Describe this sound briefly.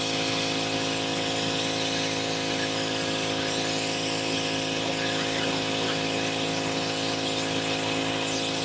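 Pressure washer running steadily: an even mechanical hum under the continuous hiss of high-pressure water spraying onto the driveway.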